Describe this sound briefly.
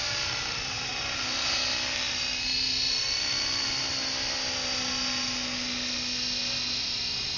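Radio-controlled Guru Z model helicopter flying on 8-degree wooden rotor blades: a high whine over a lower rotor hum, its pitch wavering up and down as the heli manoeuvres.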